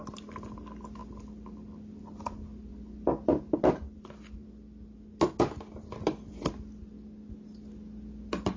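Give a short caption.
Slotted metal spoon clinking and knocking against a plastic container and gelatin cubes while the jello is scooped and mixed.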